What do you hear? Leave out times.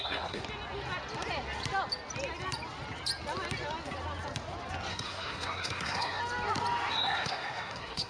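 A basketball being dribbled and bounced on a hard court, a string of sharp knocks, amid the voices of players and spectators talking and calling out.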